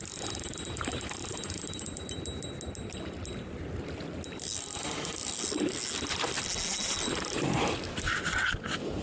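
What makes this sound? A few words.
fishing reel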